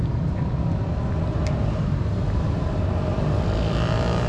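Steady road traffic: a continuous low rumble of vehicle engines, with one vehicle passing louder near the end.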